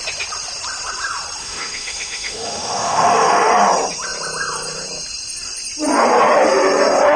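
Brown bear growling: two long growls, one about two and a half seconds in and a louder one from about five and a half seconds in.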